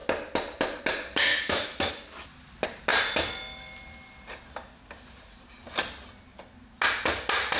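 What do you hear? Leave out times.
Mallet tapping the rear axle of a Honda Monkey through the wheel hub, spacer and swingarm.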